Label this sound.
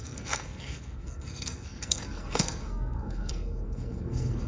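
metal parts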